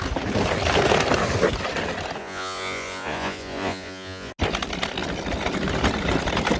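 Mountain bike rolling fast down a dirt trail: tyres crunching over leaves, soil and stones, with the bike rattling and jolting over the bumps. It breaks off twice for an instant, and near the end drops sharply to a much quieter, distant scene.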